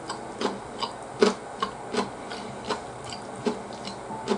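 Close-up chewing and mouth sounds of a man eating cold Chinese noodles with vegetables: a string of short, irregular clicks, about one every half second.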